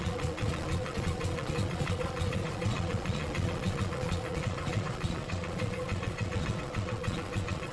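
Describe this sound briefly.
Harley-Davidson Panhead V-twin engine idling with a bad knock in the front cylinder, which the owner has found is not an intake leak.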